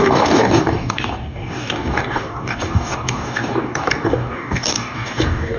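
Pineapple fruit-drink carton being handled, with about a second of rustling and crinkling at first. Then come scattered small plastic clicks as its screw cap is twisted open, with one sharp click about four and a half seconds in.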